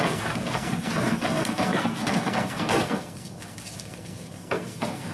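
Spaghetti in pesto sauce sizzling in a hot frying pan while it is stirred and tossed with a wooden spatula: dense scraping and clatter of the spatula against the pan, a sharp knock about three seconds in, then quieter, with another knock near the end.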